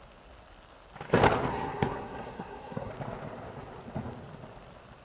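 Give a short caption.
Thunderstorm sound.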